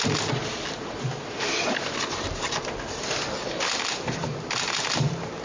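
Press cameras' shutters firing in short rapid bursts, four times, a second or two apart.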